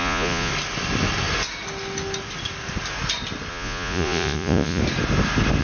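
Power torque wrench running on a high-strength friction grip bolt during second-stage tightening: a steady machine hum broken by a few sharp clicks, turning into an irregular low rattle toward the end.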